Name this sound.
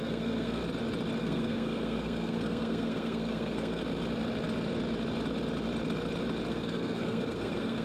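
kart engine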